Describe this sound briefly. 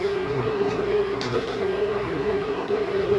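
Aerosol can of Duplicolor vinyl and fabric flat black paint hissing in long sprays with a few brief breaks, over a steady hum.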